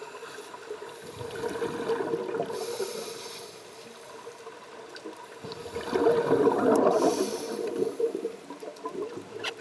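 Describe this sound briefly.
Scuba divers breathing through their regulators underwater.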